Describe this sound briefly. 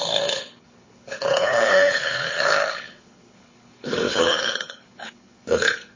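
A woman burping over and over.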